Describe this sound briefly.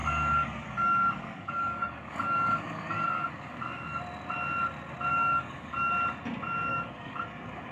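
A dump truck's reversing alarm beeping at an even pace while it backs up, over a low engine rumble.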